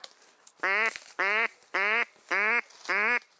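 A duck quacking: five loud, evenly spaced quacks, about two a second.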